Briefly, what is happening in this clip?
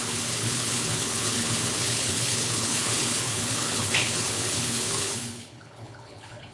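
Shower running.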